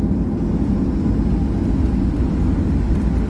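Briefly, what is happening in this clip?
Cabin noise of a Boeing 737-900 rolling on the ground after landing.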